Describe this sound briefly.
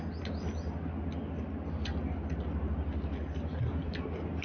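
Wet mouth clicks and lip smacks from eating with the fingers and licking them, over a low steady hum.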